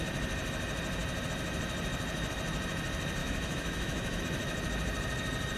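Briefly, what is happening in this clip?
Bell helicopter in flight, heard from inside its cabin: a steady low rotor and engine rumble with a constant high whine over it.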